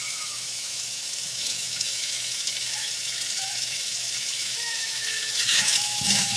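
Veggie fried rice frying in oil in a skillet: a faint, steady sizzle.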